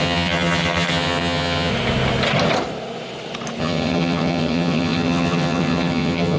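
Skid-steer loader engine running with a steady drone as its bucket shoves over a brick pillar. The bricks knock and then crash down loudly about two seconds in. The engine tone drops out briefly after the crash and comes back.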